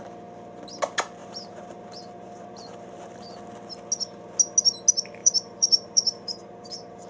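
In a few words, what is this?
nestling bird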